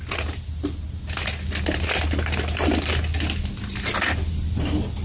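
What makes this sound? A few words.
plastic bag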